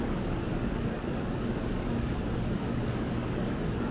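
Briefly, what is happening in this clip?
Taiwan High Speed Rail 700T train pulling into the platform behind the screen doors, a steady rushing rumble of the moving train with a faint low hum.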